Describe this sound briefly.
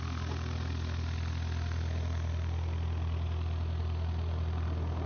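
An engine idling steadily.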